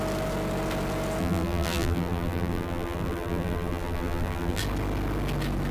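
Hitachi 30Z mini excavator's diesel engine running steadily under hydraulic load, heard from inside the cab. A knock about two seconds in, after which the engine note changes, and a few short clicks near the end.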